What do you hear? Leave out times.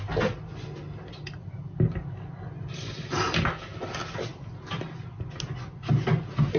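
Silicone spatula scraping thick banana cake batter out of a plastic mixing bowl into a baking pan, with scattered knocks and taps of bowl and spatula against the pan.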